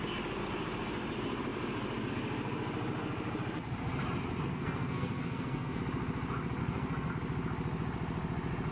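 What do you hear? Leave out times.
A concrete mixer's 10 HP diesel engine running steadily with a fast, even beat of firing strokes, belt-driving the mixer.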